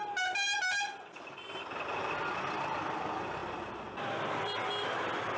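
A vehicle horn tooting three times in quick succession, then a steady rush of road and traffic noise.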